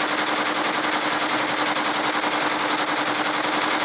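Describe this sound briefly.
Multi-needle embroidery machine running steadily as it stitches a red logo into a black shirt, its needle stroking in a fast continuous rattle over a steady hum.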